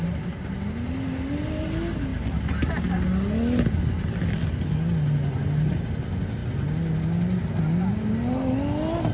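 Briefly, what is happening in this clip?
Off-road 4x4's engine revving up and easing off several times as it is driven over rough dirt terrain, the pitch climbing in long pulls and dropping back between them.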